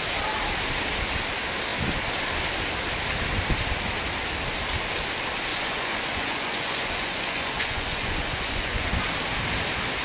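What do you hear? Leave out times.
Heavy, steady rain from a tropical depression, falling on corrugated metal roofs.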